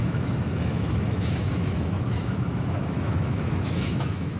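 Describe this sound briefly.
Loaded oil tank wagons of a freight train rolling past: a steady rumble of steel wheels on rail, with brief high wheel squeals now and then.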